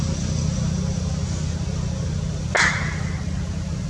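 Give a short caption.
Low, steady motor-vehicle engine drone slowly fading away.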